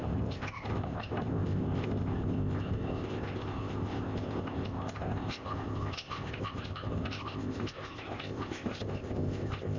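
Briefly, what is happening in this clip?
Narrow-gauge steam locomotive heard from its own footplate, running with a steady rumble and hiss.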